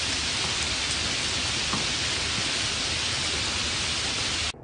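Steady hiss of heavy rain, cutting off abruptly near the end.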